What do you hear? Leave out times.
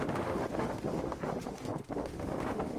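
Wind buffeting the microphone of a camera on a mountain bike riding fast down a rough dirt track, mixed with the continual rattling and knocking of the bike over the bumpy ground.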